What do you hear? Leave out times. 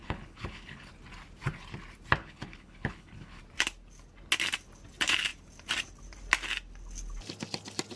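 Wooden chopsticks tapping and scraping against a glass mixing bowl as shredded cabbage and egg are stirred.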